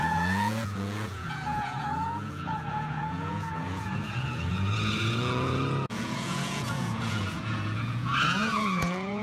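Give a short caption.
Drift cars' engines revving up and down repeatedly as they slide through the corners, with tyres squealing and skidding on the tarmac.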